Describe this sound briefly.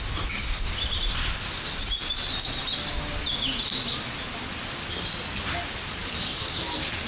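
Small birds chirping and twittering in short, quick calls, over a steady background hiss, with a few sharp clicks.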